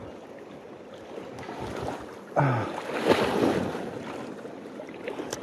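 A float rig cast with a spinning rod: a sudden swish about two and a half seconds in as the line runs off the reel, then a few sharp clicks near the end as the reel's bail is closed. Sea wash and wind on the microphone run underneath.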